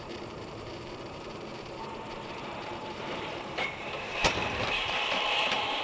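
Car engine and road noise heard from inside a moving car through a dashcam, steady at first and growing louder and hissier in the second half. A few sharp clicks or knocks sound from about three and a half seconds in.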